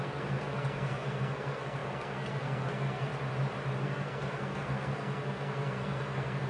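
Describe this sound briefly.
A steady low mechanical hum over an even hiss.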